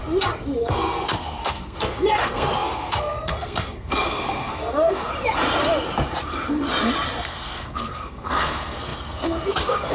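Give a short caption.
High-pitched voices chattering and calling in the background with no clear words, mixed with scattered short knocks and clatters.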